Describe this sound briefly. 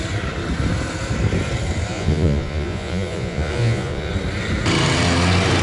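Stihl 088 two-stroke chainsaw engine driving a small longtail boat's propeller at speed.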